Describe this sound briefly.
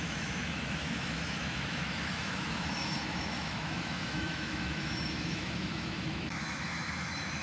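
Business jet and turboprop engines: a steady engine whine over a broad rumble.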